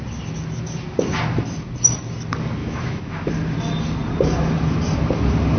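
Marker writing on a whiteboard: faint scratching strokes of the felt tip, with a few short, sharper marks as letters are drawn.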